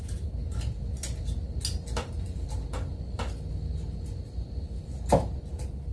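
Light metal clicks and taps as a feeler gauge blade is worked against the valve adjuster at the cylinder head, with one louder click about five seconds in, over a low steady rumble.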